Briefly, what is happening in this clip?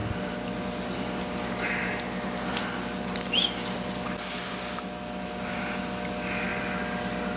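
A steady hum of several held tones, with faint scattered rustles and small knocks over it.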